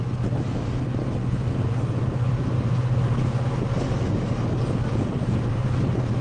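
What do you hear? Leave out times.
Wind rushing and road noise heard from inside a moving vehicle, over a steady low engine drone.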